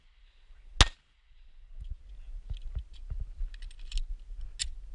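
A single 9 mm shot from a Glock 43 subcompact pistol about a second in, with a short ring-out. It is followed by a run of light metallic clicks and rattles of a reload with the slide locked back, and a sharper click near the end.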